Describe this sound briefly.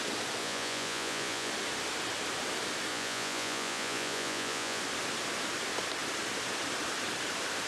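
Waterfall rushing steadily, a constant even wash of falling water.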